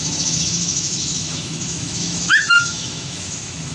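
A bird chirping twice in quick succession, two short rising chirps a little past the middle, the second ending in a brief held note, over a steady low background hum.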